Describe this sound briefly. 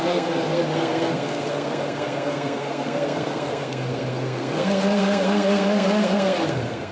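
High-power countertop blender running on a liquid chicken marinade, a steady motor hum.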